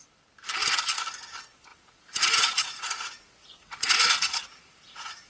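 Briggs & Stratton 148cc push mower engine being pull-started: three hard pulls of the recoil starter, each a second-long rattling whirr of the cord and the engine turning over, with quiet between pulls because the engine does not catch.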